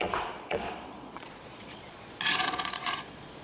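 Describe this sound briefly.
A hammer driving a wooden peg into a joint of a round-log timber frame.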